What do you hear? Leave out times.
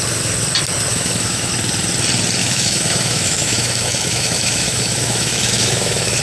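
A small engine running steadily at idle, a low even hum.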